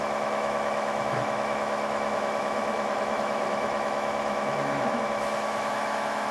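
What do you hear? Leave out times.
Drive of a laboratory wood-densification press running with a steady, many-toned mechanical hum as the press closes and loads a wood specimen in compression.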